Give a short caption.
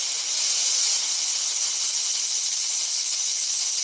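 Cicadas buzzing.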